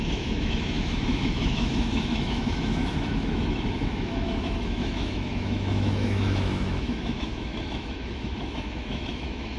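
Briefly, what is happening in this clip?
Passenger trains running past close by.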